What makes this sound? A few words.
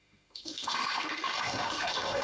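water pouring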